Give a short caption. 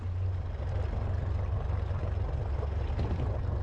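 Bass boat's outboard motor running steadily as a low rumble, mixed with the rush of wind and river water.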